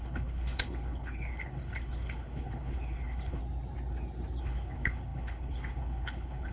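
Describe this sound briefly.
Cats eating wet cat food from a plate: irregular wet chewing and clicking of jaws and teeth, over a steady low rumble.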